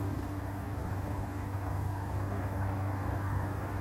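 A steady, low engine hum that runs without change.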